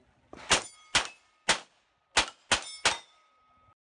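Six rapid shots from a Sig MPX pistol-caliber carbine, roughly half a second apart, each hit answered by the ring of a steel target plate, with a clear ring hanging on after the last shot.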